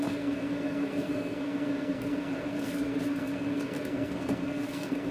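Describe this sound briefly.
Steady mechanical hum of food-truck kitchen machinery, a constant drone, with a few light clicks and taps scattered through it.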